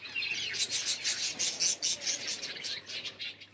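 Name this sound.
lovebird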